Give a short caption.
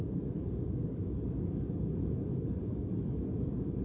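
Steady low roar heard inside the cabin of an Embraer E190 in its climb: its twin GE CF34-10E turbofans and the airflow over the fuselage, with a faint high whine above the rumble.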